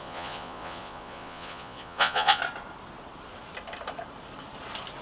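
Metal pizza-oven parts being handled and set down: a quick cluster of three or four metal clanks about two seconds in, then a few lighter metallic ticks with a short ring near the end.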